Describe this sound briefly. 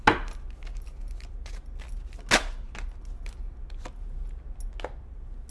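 A deck of tarot cards being shuffled by hand: a run of quick, light card flicks and taps.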